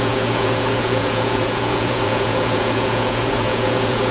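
A steady low hum with a constant hiss under it, unchanging throughout: background machine noise of the fan or air-handler kind.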